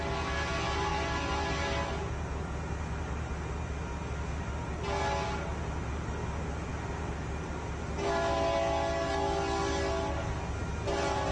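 Union Pacific freight locomotive's multi-note air horn sounding a series of blasts: a long one, a short one, then two long ones, over the steady low rumble of the approaching train.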